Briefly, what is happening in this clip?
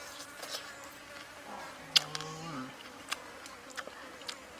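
Insects buzzing steadily.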